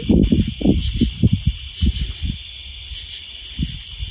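Crickets chirping in a steady evening chorus, with a few soft low thumps and rustles in the first couple of seconds.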